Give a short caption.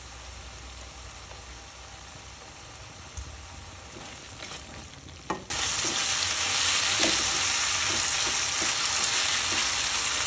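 Ground chilli-and-shallot spice paste sizzling in oil in a pan while a spatula stirs it, scraping and clacking against the pan a few times.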